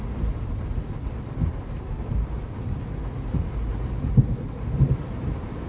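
Heavy rain on a car's roof and windscreen heard from inside the cabin as a steady low rumble, with a few brief low thumps in the second half.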